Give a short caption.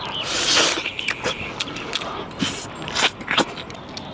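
Close-up mouth sounds of someone eating meat off a braised bone.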